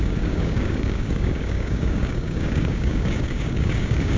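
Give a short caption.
Honda NC700X motorcycle riding at speed: a steady rush of wind on the microphone over the low drone of its parallel-twin engine.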